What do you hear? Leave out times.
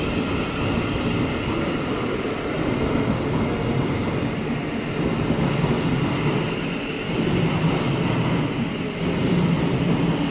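Class 700 electric multiple unit pulling out of an enclosed underground platform and gathering speed past the listener: a dense rumble of wheels on rail that grows louder.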